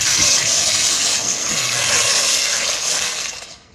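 Car-wash spray machine hissing loudly and steadily, then cutting off shortly before the end.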